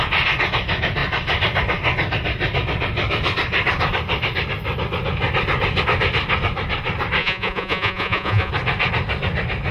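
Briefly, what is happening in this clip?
Narrow-gauge K-36 2-8-2 steam locomotive working hard with a freight train: rapid exhaust beats from the stack, mixed with the clank and rattle of the freight cars rolling past.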